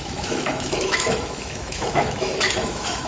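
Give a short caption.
Automatic flow wrapping machine for snack bars running, with frequent clicks and knocks over a steady mechanical noise.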